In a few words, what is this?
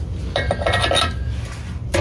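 wrench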